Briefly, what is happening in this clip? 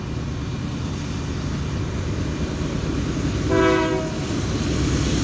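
An approaching freight locomotive sounds the grade-crossing signal on its multi-note air horn: long, long, short, long.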